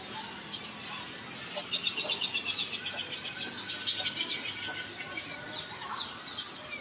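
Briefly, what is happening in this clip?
Small birds chirping.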